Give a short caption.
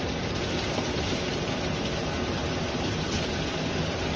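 Heavy diesel machinery running steadily as a concrete mixer truck turns its drum to discharge concrete down its chute into a concrete pump's hopper.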